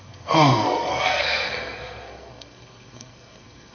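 A person's sigh about half a second in: a breathy exhale with a voice that drops in pitch, fading away over about a second and a half.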